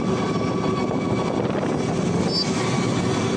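Steady road and traffic noise heard from inside an open e-rickshaw on the move, with a brief high-pitched tone near the end.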